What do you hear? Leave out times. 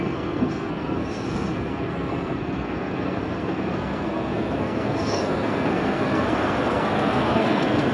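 Diesel engine of a terminal tractor (yard shunter) running as it manoeuvres.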